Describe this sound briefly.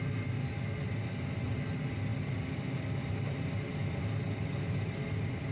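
Claas Axion 850 tractor's six-cylinder diesel engine running steadily under the load of a reversible plough in work. The low rumble holds even throughout, with a faint steady high whine over it.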